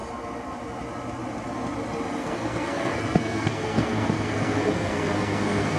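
Class 322 electric multiple unit arriving and running past close by, growing louder as it nears, with a steady electric hum over the rumble of the wheels and a few sharp clicks about halfway through.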